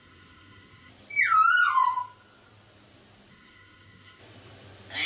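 Sun conures calling: a falling, whistle-like call about a second in, the loudest sound, then a short scratchy squawk near the end.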